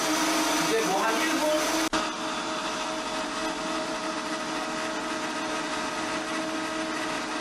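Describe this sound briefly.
Vacuum blender's motor running at high speed, blending fruit into juice with a steady, even whine.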